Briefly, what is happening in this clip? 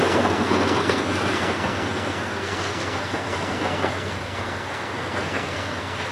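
Freight train wagons rolling past close by.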